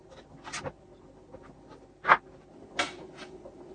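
Scattered small clicks, taps and rubs of hands handling small connectors and a metal PC power supply casing, with one louder knock a little over two seconds in.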